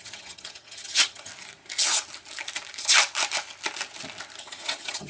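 Foil wrapper of a hockey card pack crinkling and tearing as it is ripped open by hand, in a series of short, sharp rustles.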